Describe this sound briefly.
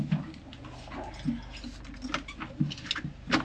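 Loose rock and gravel crunching, clattering and scraping under boots and hands as men climb down a narrow mine shaft, with irregular knocks throughout. Short breaths and grunts from the climbers come and go.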